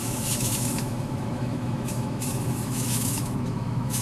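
Hand-pump spray bottle hissing out a fine mist in several short sprays with brief pauses, over a steady low hum.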